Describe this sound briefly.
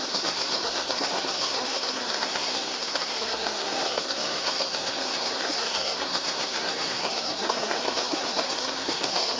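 Freight train rolling past close by.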